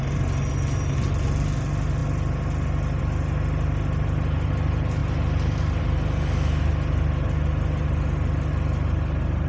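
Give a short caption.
Bus diesel engine idling with a steady low hum, heard from inside the passenger saloon.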